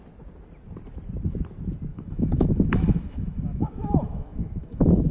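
Outdoor small-sided football match: thuds of the ball being kicked and players' running feet, with players shouting. Fairly quiet at first, growing busier and louder from about halfway, with the loudest shouting near the end.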